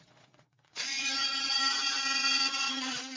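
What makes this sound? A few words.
drill press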